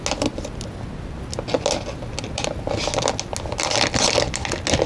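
Plastic bait packaging crinkling and crackling as it is handled and soft-plastic swimbaits are pulled out. The crackles are scattered at first and come thick and fast from about three seconds in.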